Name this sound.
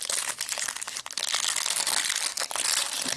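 foil wrapper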